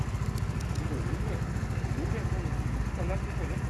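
AJS Modena 125 scooter's single-cylinder engine idling steadily, left running so the newly fitted battery can charge.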